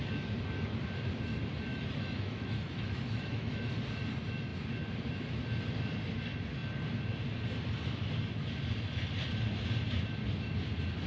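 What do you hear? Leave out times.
Union Pacific stack train's freight cars rolling past, with a steady rumble of wheels on rail and clickety-clack of wheels over rail joints.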